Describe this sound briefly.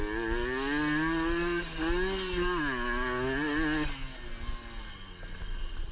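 Suzuki AX100 two-stroke single-cylinder motorcycle engine revving hard through the gears on a dirt track, its pitch climbing and dropping over and over as the rider opens and shuts the throttle. Wind noise on the microphone runs underneath.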